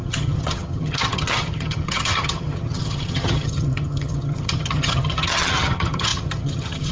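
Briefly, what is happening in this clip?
Kitchen handling sounds while meatloaf is packed into pans: irregular knocks, taps and clatters of pans and dishes.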